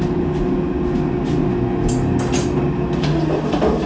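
Kitchen cooking appliance running with a steady hum while potatoes cook inside. The hum stops about two and a half seconds in, and a few sharp knocks and clatters follow.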